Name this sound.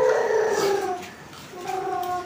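vocal cries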